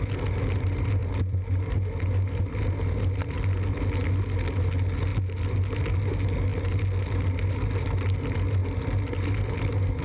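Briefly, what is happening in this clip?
Steady rumble and hiss of a bicycle riding along a wet road, picked up by a seat-post-mounted GoPro in its housing: tyre noise on the wet surface, road vibration and wind on the camera, with no break.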